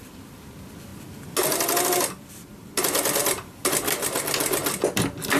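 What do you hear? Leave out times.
Industrial sewing machine stitching in short stop-and-go runs.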